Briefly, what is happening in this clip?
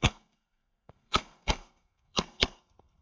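Rapid pistol fire from a 9mm Glock 17 MOS, many shots mostly fired as quick pairs, with short pauses between target arrays.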